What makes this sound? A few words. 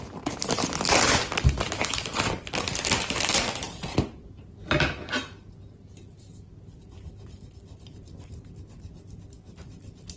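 cheese grater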